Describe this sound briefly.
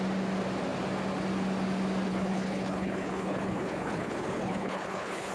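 R62A subway train pulling out of the station.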